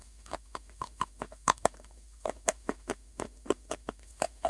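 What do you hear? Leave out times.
A chalk bar being bitten and chewed.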